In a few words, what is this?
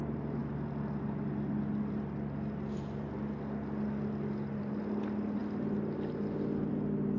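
motor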